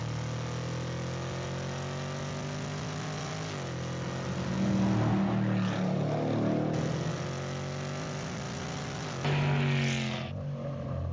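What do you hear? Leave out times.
Range Rover Sport SVR's 5.0-litre supercharged V8 accelerating hard and revving through the gears, its pitch climbing and dropping again and again with each upshift.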